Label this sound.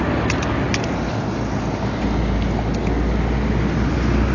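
road traffic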